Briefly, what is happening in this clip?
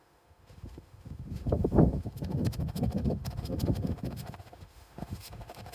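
Wind buffeting the microphone in gusts.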